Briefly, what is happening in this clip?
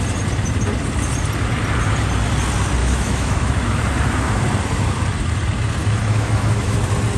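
Road traffic noise: motor vehicles running steadily past, mostly low-pitched and without a break.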